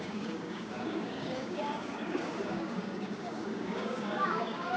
lago paranoá, brasília, brazil
sounds in a lake paranoá
Brasília - Brazilian Federal District, Brazil, 27 June